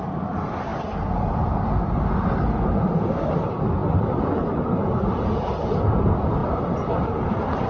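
Steady road noise and rumble of a moving car heard from inside the cabin, getting a little louder about a second in.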